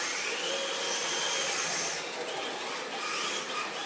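Electric motor of a 1/10-scale RC drift car whining, rising in pitch as it speeds up, holding high, then dropping away about two seconds in, with the rise starting again near the end.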